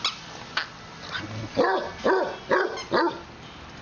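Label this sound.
dog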